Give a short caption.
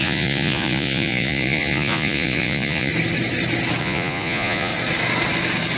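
Garden hose spray nozzle hissing steadily as it rinses foaming coil cleaner off the aluminium-finned condenser coil of a rooftop RV air conditioner, with more flow than pressure. A steady low hum runs underneath.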